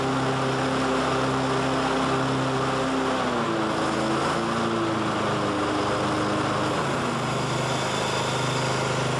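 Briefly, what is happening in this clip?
The SCAG Advantage walk-behind mower's 19 hp Kawasaki twin-cylinder engine running steadily at a stand. Its speed changes a few times.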